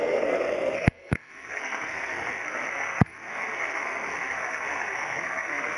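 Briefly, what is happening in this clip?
Rushing whitewater of a mountain gorge stream pouring through a narrow rock channel, a steady hiss.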